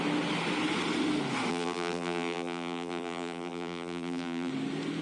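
Car engine and road noise heard from inside a moving car. The engine note drops in the middle and rises again near the end.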